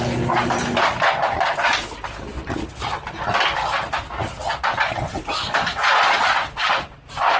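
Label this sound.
dog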